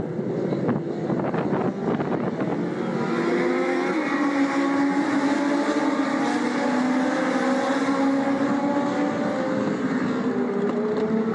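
A pack of Legends race cars, powered by motorcycle engines, passes at full throttle. Many high-revving engine notes overlap, and they swell and slide in pitch as the cars go by.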